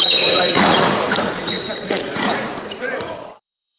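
Basketball practice in a large, echoing arena: background voices and a few basketball bounces on the hardwood. The sound fades out and cuts to silence near the end.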